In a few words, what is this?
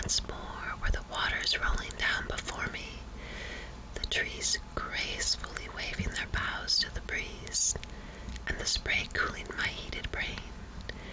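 whispering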